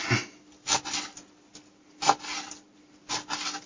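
Kitchen knife slicing through grilled pork cheek on a cutting board: a few faint separate cuts, roughly one a second.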